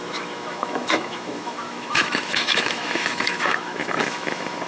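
A scatter of sharp clicks and knocks from handling, one about a second in and a cluster from about two to four seconds, the loudest about two and a half seconds in, over a faint steady high-pitched tone.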